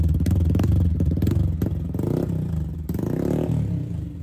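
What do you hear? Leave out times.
TVS Ronin 225's single-cylinder engine running through a carbon-fibre Yoshimura slip-on exhaust, the throttle blipped again and again so the revs rise and fall.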